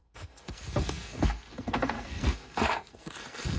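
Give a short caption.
Cardboard box and plastic shopping bag being handled.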